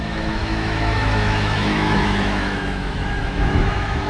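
Small motor scooter with a box on the back riding past close by, its engine getting louder to a peak about two seconds in and then fading as it goes by; a car follows behind it.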